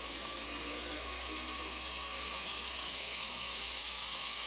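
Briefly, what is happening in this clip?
Steady high-pitched insect chorus over a constant hiss.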